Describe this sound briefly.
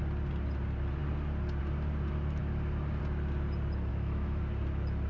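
Off-road vehicle engine heard from on board, running at a steady cruising speed: a constant low drone with no revving or gear changes.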